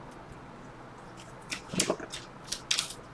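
Trading cards being handled and flipped onto a stack: a run of short, sharp card snaps and clicks starting about halfway through.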